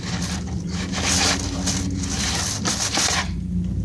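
Fingers tearing apart a piece of crispy KFC fried chicken, a soft rustling crackle of the breading, with one short sharp click about three seconds in.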